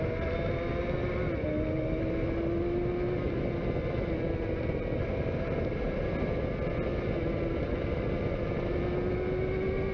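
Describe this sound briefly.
Sport motorcycle engine heard on board while riding through curves.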